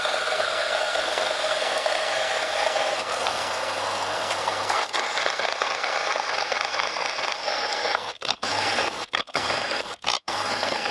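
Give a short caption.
Vertical bandsaw running and cutting through a metal plate, a steady rasping whine with shifting tones.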